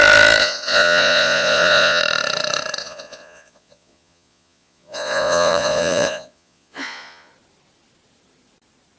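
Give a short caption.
A woman belching loudly several times.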